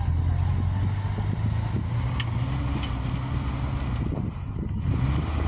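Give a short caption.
1987 Toyota pickup's stock 22RE four-cylinder engine running steadily at low revs as the truck crawls up a steep rocky gully, with a few sharp clicks from rocks under the tyres.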